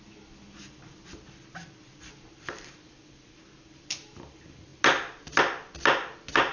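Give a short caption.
Chef's knife chopping zucchini on a bamboo cutting board: a few light cuts.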